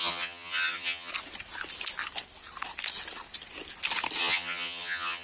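Raw date palm heart being bitten and chewed: a few irregular, crisp crunches spread through the quiet.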